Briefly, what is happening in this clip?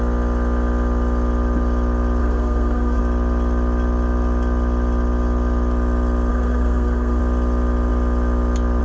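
Air-ride compressor running steadily, filling the air tank of a newly wired AccuAir eLevel air suspension.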